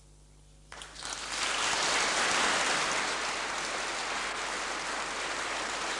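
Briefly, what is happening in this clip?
The last chord of a male choir fades away in the church.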